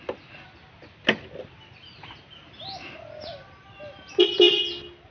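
Denso snail-type car horn fitted to a Honda Supra X 125 R motorcycle, sounding two short honks in quick succession about four and a half seconds in.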